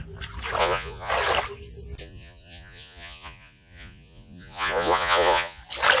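Shallow pond water sloshing and splashing around a person's legs as he wades, in two spells about four seconds apart.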